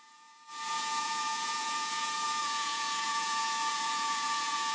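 Simulated dental drill sound from the VOXEL-MAN Dental simulator: a steady whine over a high hiss, starting about half a second in, as the virtual drill polishes the prepared cavity. Just after the start a loud low hum cuts off.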